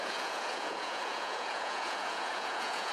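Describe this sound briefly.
Freight cars, tank cars among them, rolling past on the rails with a steady, loud rolling noise of steel wheels on track.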